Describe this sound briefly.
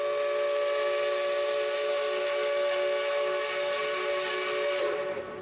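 Shay No. 5 geared steam locomotive blowing its chime steam whistle in two long blasts, several notes sounding together.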